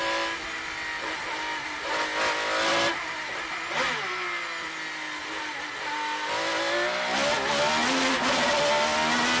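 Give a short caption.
Ferrari 333SP's 4.0-litre naturally aspirated V12 racing engine at speed.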